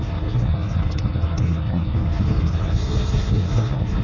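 The engine of JR Hokkaido's Dual Mode Vehicle, a converted minibus, idling steadily while the vehicle stands still, heard from inside the passenger cabin.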